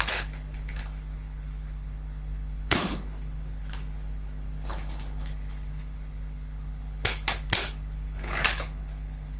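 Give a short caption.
Several sharp mechanical clacks from a Weihrauch HW95 .25 break-barrel spring air rifle being worked.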